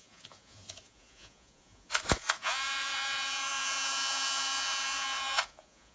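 A few plastic clicks, then the Olympus Trip AF 51 compact camera's built-in motor whirring at a steady pitch for about three seconds before it cuts off.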